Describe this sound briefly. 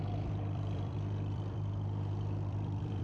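Farmall H tractor's four-cylinder engine running steadily at a constant speed, heard from the driver's seat close behind the exhaust stack.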